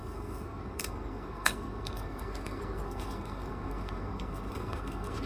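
Chopsticks clicking against a stone bowl while picking up food: two sharp clicks about a second in and again half a second later, then a few fainter taps, over a steady low room hum.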